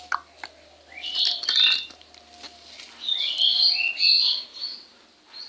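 Small birds chirping in two short bursts of quick, high twittering notes, about a second in and again around three and a half seconds in, with a few light clicks.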